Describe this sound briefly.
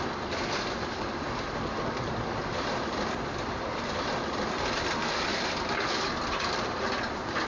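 Steady rain falling outside a window, with drops pattering and ticking on a concrete ledge.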